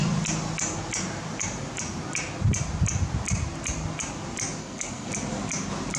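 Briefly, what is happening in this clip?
Steady, evenly spaced ticking.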